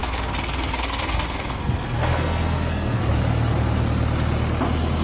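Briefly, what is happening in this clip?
Excavator engine running steadily.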